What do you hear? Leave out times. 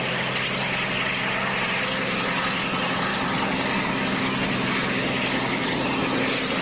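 Class 42 Warship diesel-hydraulic locomotive D821 pulling away with a train, its twin Maybach diesel engines running with a steady note under load.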